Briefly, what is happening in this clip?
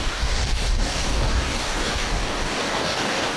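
Heavy surf breaking and washing, with wind buffeting the microphone.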